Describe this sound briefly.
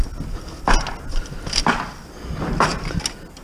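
Scrap metal being handled and loaded: a run of irregular clanks, knocks and rattles.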